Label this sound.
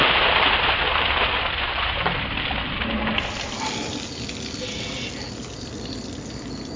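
water pouring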